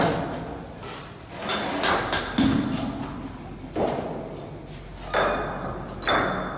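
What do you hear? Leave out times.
Irregular knocks and clacks of bricklaying.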